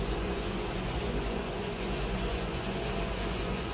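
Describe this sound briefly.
Electric permanent-makeup tattoo pen buzzing steadily during eyebrow tattooing: a constant low hum with fast, regular ticking over it.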